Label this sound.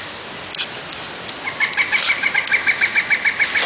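animal call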